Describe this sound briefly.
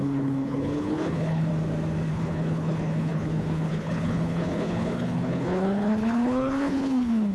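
Polaris Slingshot engine under way, its pitch stepping and gliding with gear changes and throttle.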